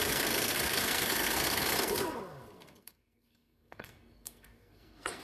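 Impact wrench with a 30 mm socket hammering the rear wheel hub's axle nut loose for about two seconds, then spinning down with a falling whine. A few light metal clicks follow.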